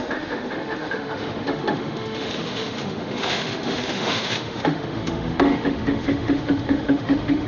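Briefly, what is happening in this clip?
Factory roller mill for silicone compound running.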